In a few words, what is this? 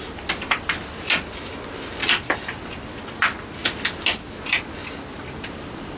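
knife whittling wood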